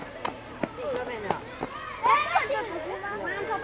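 Children's high-pitched voices calling out and chattering over one another, loudest about two seconds in, with a few sharp clicks in the first second and a half.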